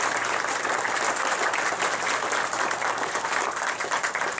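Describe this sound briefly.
Audience applauding.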